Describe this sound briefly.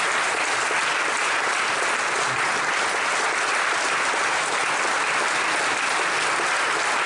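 Theatre audience applauding.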